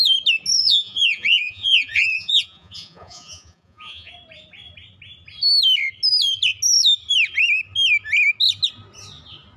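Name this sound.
magpie-robin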